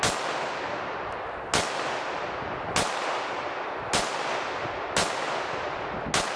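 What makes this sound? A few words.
pistol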